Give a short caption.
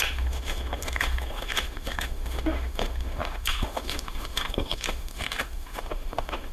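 Close-miked chewing: irregular wet mouth clicks and crunchy bites, ending with a bite into a crisp asparagus spear.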